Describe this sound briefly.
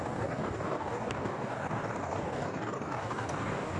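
Steady wind noise on the microphone of a moving motorcycle, with the bike's engine running underneath.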